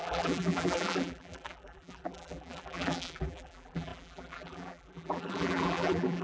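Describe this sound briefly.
A rolled, flood-soaked area rug tied with rope being dragged across a wet tile and concrete floor: irregular scraping and rustling with sharp knocks.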